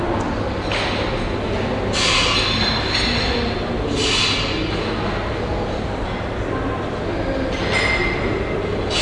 Golzheim, Düsseldorf, Deutschland, hall right - Düsseldorf, Ärztekammer Nordrhein, hall right
Inside one of the two main cube halls of the architecture. The sound of doors and steps reverbing in the high and huge glass and steel construction.
This recording is part of the exhibition project - sonic states
soundmap nrw - sonic states, social ambiences, art places and topographic field recordings